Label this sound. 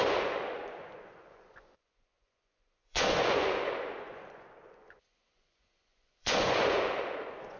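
rifle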